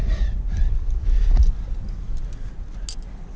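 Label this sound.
wind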